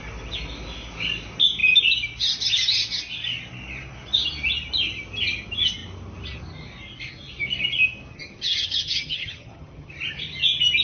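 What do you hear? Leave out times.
Two caged red-whiskered bulbuls singing against each other, trading quick, bright, chattering phrases with hardly a break.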